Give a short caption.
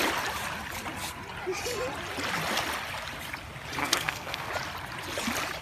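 Small waves lapping and washing up onto a sandy, gravelly shore.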